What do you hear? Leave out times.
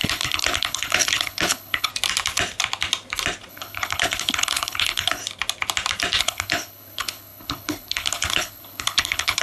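Typing on a custom 96% mechanical keyboard with Gateron Ink V2 Black linear switches lubed with Krytox 205 G0, an aluminium plate and white PBT keycaps.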